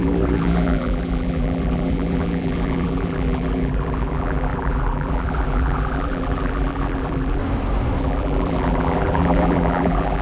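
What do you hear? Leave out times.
Road noise while travelling along a city road: a steady low rumble of wind and tyres.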